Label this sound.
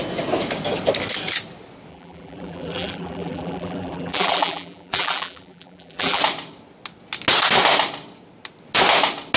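pistol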